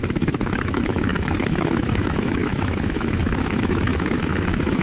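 Helicopter flying, its rotor blades chopping in a fast, steady rhythm over the engine's drone.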